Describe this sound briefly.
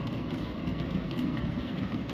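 A model freight train of tank wagons rolling past on model track: a steady rumble with many irregular light clicks of the wheels over the rail joints.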